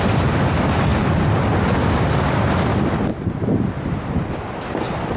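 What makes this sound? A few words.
wind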